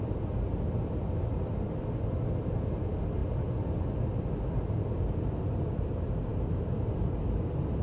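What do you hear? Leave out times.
Steady low drone of an airliner's jet engines and rushing airflow, heard inside the passenger cabin.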